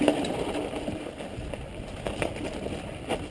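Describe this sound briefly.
Mountain bike riding over a rough dirt forest trail: tyres on dirt and gravel with the bike rattling, and many short clicks and knocks over the bumps.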